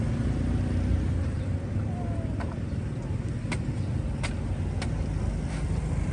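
Street traffic running steadily past, a low rumble of engines and tyres, with a few light clicks and knocks partway through.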